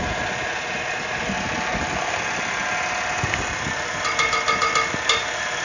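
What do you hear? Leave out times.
KitchenAid Artisan stand mixer running steadily, its beater churning cake batter in a glass bowl.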